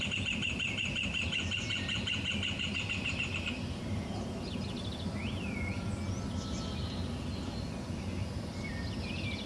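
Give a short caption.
Dawn chorus.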